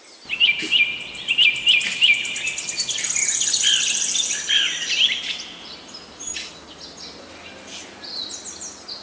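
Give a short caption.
Birds chirping and twittering in repeated short phrases, with insects chirping behind them: a rural outdoor ambience.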